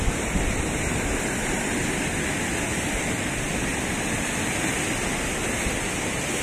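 Ocean surf breaking on a rocky shore: a steady wash of waves. A few low thumps stand out, about half a second in and again near the end.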